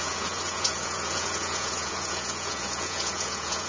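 Handheld shower head spraying a steady stream of water into a bathtub, with a steady low hum underneath.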